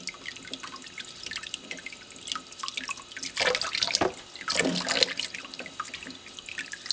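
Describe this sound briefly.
A thin stream of tap water running into a stainless steel sink while eggs are rubbed clean with a cloth under it, the splashing swelling irregularly as the hands move the eggs through the stream.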